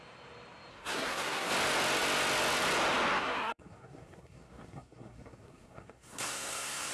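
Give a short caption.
Phalanx CIWS Block 1B gatling gun firing two long bursts.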